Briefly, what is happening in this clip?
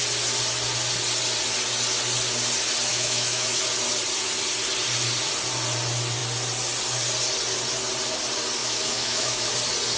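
Single-disc rotary floor buffer running steadily as it buffs a parquet wood floor smooth: a constant motor hum under a bright hiss from the pad on the wood.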